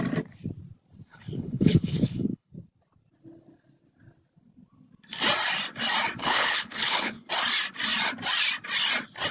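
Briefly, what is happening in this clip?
Steel sword blade being sharpened by hand, a flat abrasive tool scraped along its edge.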